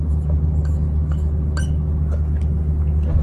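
Felt-tip marker writing a word on a hard surface: faint scattered taps and scratches over a steady low hum, with a sharper click about three seconds in.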